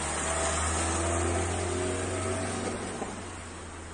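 Muddy floodwater rushing over flooded ground: a steady low rumble with a hiss over it, swelling slightly in the middle and easing near the end.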